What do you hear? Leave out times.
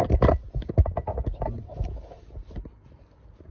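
A cloth rag wiping around an oil drain plug, faintly.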